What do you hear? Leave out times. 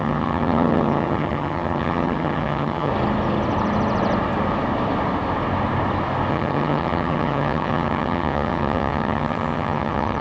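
Rattlesnake rattling: a steady, unbroken dry buzz that holds without a break, the snake's defensive warning.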